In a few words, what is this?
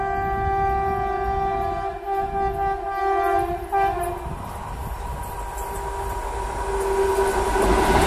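train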